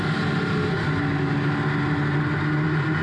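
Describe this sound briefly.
Race car engine heard from inside the cockpit, running loudly and steadily.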